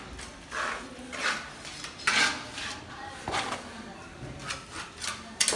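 Steel mason's trowel scraping and scooping cement mortar in a metal pan and spreading it into the floor channel: a series of short scrapes, with a sharp clink about five and a half seconds in.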